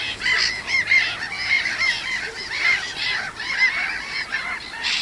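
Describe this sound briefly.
A flock of gulls calling over the water, dense and overlapping, as they crowd in on food thrown for ducks.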